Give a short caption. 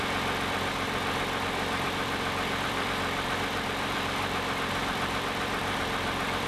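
Toyota 3.5-litre 2GR-FE V6 with about 87,000 miles on it, idling steadily. The engine note stays even throughout, with no revving.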